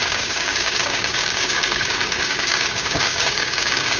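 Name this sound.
food frying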